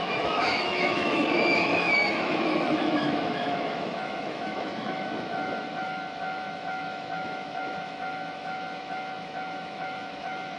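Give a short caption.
Shizuoka Railway A3000-series electric train running over the level crossing and away.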